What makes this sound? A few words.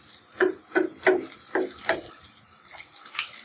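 frying pan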